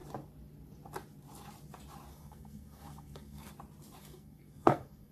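Salt sprinkled by hand onto a raw trout fillet on a plastic cutting board: faint scattered ticks over a low steady hum, with one sharp tap about five seconds in.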